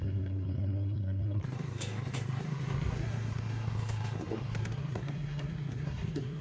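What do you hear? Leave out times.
Utility vehicle engine running steadily at idle.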